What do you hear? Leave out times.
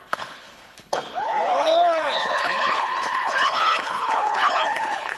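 Several girls' voices shouting on a field hockey pitch.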